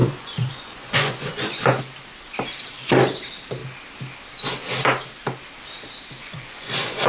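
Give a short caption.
Kitchen knife cutting an apple on a wooden cutting board: irregular sharp knocks as the blade goes through the fruit and strikes the board, sometimes several in quick succession.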